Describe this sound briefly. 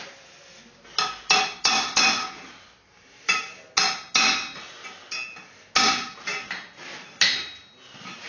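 Blacksmith's hand hammer striking hot flat steel bar on an anvil.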